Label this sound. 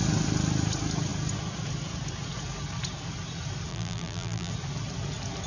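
motor vehicle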